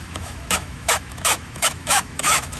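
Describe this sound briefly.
Metal slotted ladle scraping and tapping against a stainless mesh strainer as wet blended leaf pulp is pressed through it, in a string of sharp strokes.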